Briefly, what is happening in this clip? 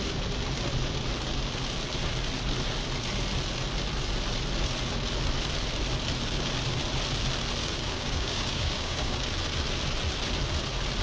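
Heavy rain falling on a car's roof and windscreen, heard from inside the cabin as a steady hiss over the low rumble of the car running in slow traffic.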